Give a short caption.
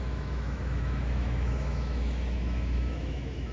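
Hitachi Zaxis 200LC excavator's diesel engine running and rising and falling with the hydraulic work. Several sharp clanks and bangs come from the steel bucket handling broken concrete and asphalt slabs.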